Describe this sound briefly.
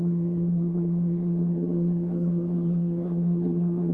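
Let L-410 UVP-E20 twin turboprop heard from inside the cabin at takeoff power on the takeoff roll.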